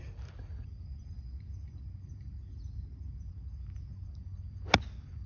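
A 52-degree golf wedge striking the ball on a pitch shot: one sharp click about five seconds in.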